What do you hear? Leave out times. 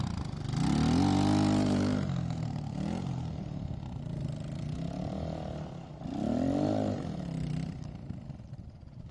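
Homemade quad bike's TVS Apache single-cylinder motorcycle engine being ridden hard.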